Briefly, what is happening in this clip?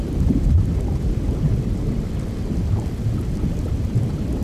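Steady low rumbling noise used as the cover sound of a subliminal audio track.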